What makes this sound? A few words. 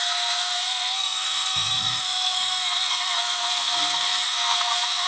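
bandsaw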